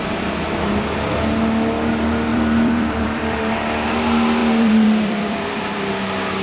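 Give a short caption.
Diesel pulling tractor making a pass under load against the sled.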